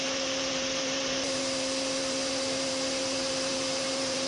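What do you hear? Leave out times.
Built-in motor spindle of a vertical machining center turning at 16,000 rpm, a steady tone over a constant hiss, as a 0.3–0.5 mm end mill semi-finishes a stainless steel (SUS 420) mold.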